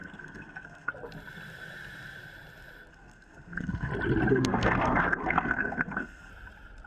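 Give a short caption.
Scuba diver breathing through a regulator underwater.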